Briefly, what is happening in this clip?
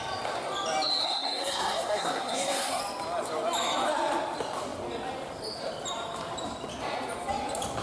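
Busy sports hall: many voices chattering at once in a large echoing room, with short high squeaks of sneakers on the wooden floor several times and scattered knocks from play on the courts.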